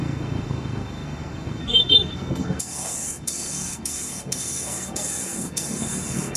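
Gravity-feed compressed-air paint spray gun hissing as it sprays paint in short passes, the hiss cut by brief gaps about every half second as the trigger is released and pulled again. It starts about two and a half seconds in, just after a short high-pitched chirp.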